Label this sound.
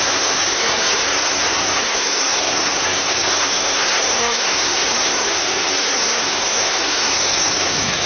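insects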